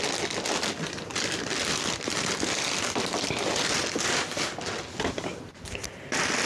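Thin black plastic carrier bag crinkling and rustling in irregular bursts as it is handled and a DVD case is taken out of it. There are a couple of sharp clicks about two-thirds of the way through, and the rustling dies down near the end.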